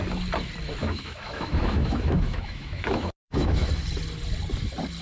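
Wind rumbling on the microphone aboard a boat at sea, over a low steady hum. The sound drops out completely for a moment about three seconds in, at an edit.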